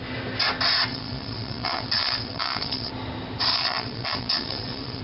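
Felt-tip permanent marker (Sharpie) drawing on paper: about nine short scratchy strokes, each a fraction of a second long, with pauses between them.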